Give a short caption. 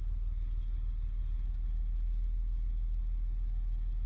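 Fire truck's diesel engine running steadily, a constant low rumble with no change in pitch or level, as it does while powering the extended aerial ladder.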